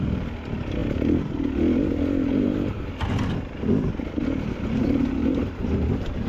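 Off-road motorcycle engine under uneven throttle, its note rising and falling every second or so as it is ridden over rough ground, with a sharp knock about two and a half seconds in and another near the end.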